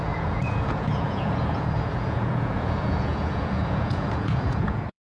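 Steady outdoor background hiss with a few sharp clicks and a brief faint chirp. The sound cuts off suddenly about five seconds in.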